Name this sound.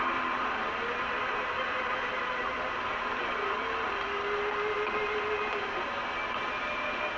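room noise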